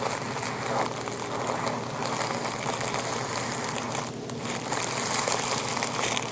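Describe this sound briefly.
Fingertips rubbing over crumpled tissue paper: a faint, continuous crinkling and rustling.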